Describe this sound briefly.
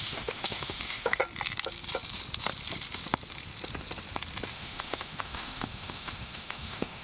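A hamburg steak sizzling in an aluminium mess tin over a wood fire, a steady frying hiss with many small pops and crackles throughout.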